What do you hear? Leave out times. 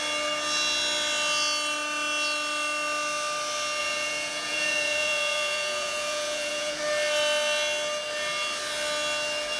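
CNC router spindle whining steadily as its bit cuts a carved relief pattern into a wooden door panel, with the rough noise of the bit chewing through wood.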